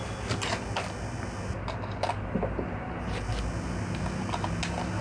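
A few small, sharp clicks and taps as a laptop RAM module is handled and pushed into its slot on the motherboard, over a steady low hum.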